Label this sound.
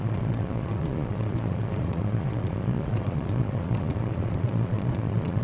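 machine hum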